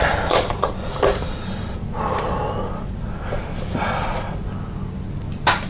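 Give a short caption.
A plastic cap on a milk carton is handled and twisted with a few sharp clicks.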